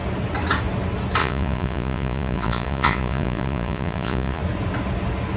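Irregular light metallic clicks and ticks, about eight of them unevenly spaced, from work on a large axial fan's hub and motor mount, over a steady low hum.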